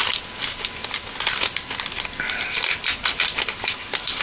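Wrapper of a 2020 Topps Finest WWE trading-card pack being torn open and crinkled, in quiet, irregular crackles.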